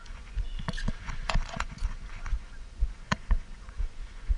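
A few irregular sharp clicks and knocks from handling a spinning rod and reel while playing a hooked carp, the loudest about three seconds in, over a low steady wind rumble on the microphone.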